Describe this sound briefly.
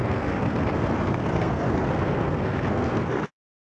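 Strong wind buffeting the microphone, a steady dense rumble with no distinct engine note.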